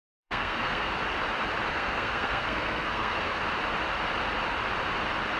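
Steady hiss of a car driving along a street, road and cabin noise, cutting in suddenly about half a second in after dead silence.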